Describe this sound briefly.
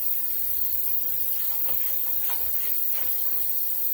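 Steady high-pitched hiss, with faint scattered clicks and clinks of a hand ratchet and socket working the fuel tank's mounting screws loose.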